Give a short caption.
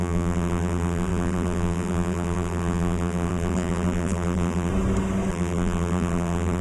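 Steady hum of a desktop computer running its CPU at full load, with a low steady tone and its overtone over faint fan noise.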